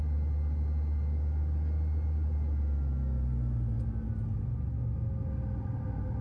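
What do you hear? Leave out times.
Jet airliner engines heard from inside the cabin over the wing: a loud, steady drone with several whining tones during the climb-out.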